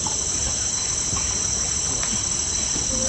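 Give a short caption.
Steady, high-pitched chorus of rainforest insects, unbroken throughout.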